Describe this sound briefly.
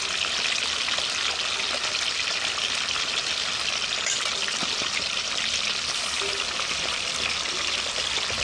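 Small fish deep-frying in hot oil in a wok.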